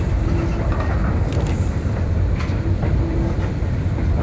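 Slow coal train of hopper wagons hauled by a Hudswell Clarke 0-6-0ST saddle tank steam locomotive: a steady low rumble of rolling wheels, with occasional clanks from the wagons and two brief faint squeals.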